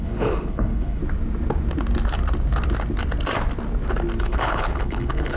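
Foil wrapper of a Pokémon TCG booster pack crinkling as it is handled, in several short bursts, with a couple of sharp clicks before them.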